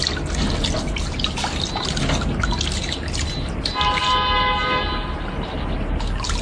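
Cooling water running out of a laser welder's internal cooler through its drain fitting and splashing into a plastic jug. About three and a half seconds in, a steady horn-like tone sounds for about a second and a half.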